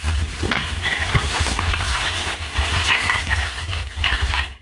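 Plastic bags rustling and crinkling as hands dig through a pile of cut antler slabs, with a few clicks and knocks as the pieces shift against each other.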